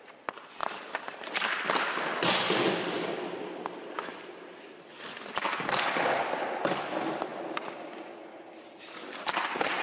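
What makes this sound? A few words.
ice skates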